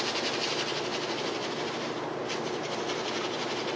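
Paintbrush scrubbing acrylic paint, a run of quick, even scratchy strokes with one sharper stroke about halfway through, over a faint steady hum.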